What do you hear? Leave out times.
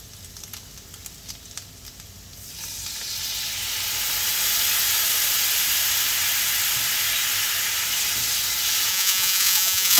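Butter and minced garlic sizzling in a stainless steel frying pan.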